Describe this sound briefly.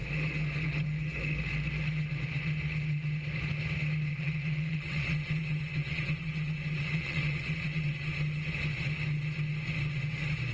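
BriSCA F1 stock car's V8 engine heard from on board, running at a steady, even pitch with no revving.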